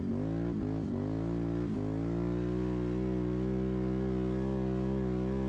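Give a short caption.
Quad ATV engine revving up and down while riding, its pitch rising and falling repeatedly.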